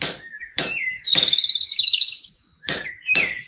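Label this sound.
hammer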